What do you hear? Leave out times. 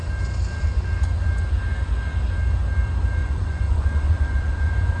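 Approaching freight train's diesel locomotive: a low rumble that grows slowly louder as it nears.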